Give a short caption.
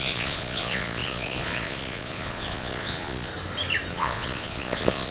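Birds calling: many short, scattered calls and chirps from several birds, faint.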